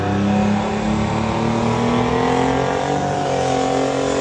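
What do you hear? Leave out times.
A drag-racing truck's engine accelerating hard.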